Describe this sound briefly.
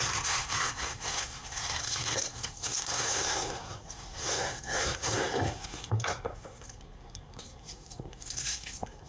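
Serrated bread knife sawing through crisp, flaky baked puff pastry topped with crushed walnuts, the crust crackling and crunching with each stroke.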